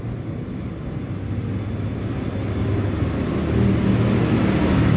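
Domestic cat purring while being stroked, a low rhythmic rumble that grows steadily louder over the second half.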